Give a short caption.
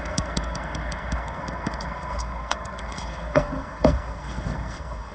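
Seasoning shaken from a shaker over a pot of cooked buckwheat: faint ticking and pattering.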